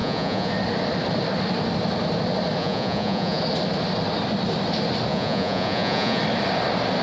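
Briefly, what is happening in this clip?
Passenger train running steadily at speed, its even rumble and wheel noise heard from inside the coach.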